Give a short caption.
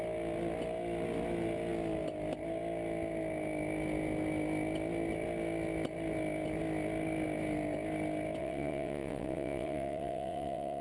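Jawa 250 two-stroke single-cylinder motorcycle engine running under way, its revs dipping and picking up again several times.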